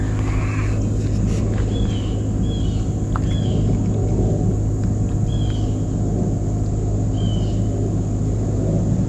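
A bird's short, high chirps, about six of them spread a second or so apart, over a steady high insect drone and a low steady hum.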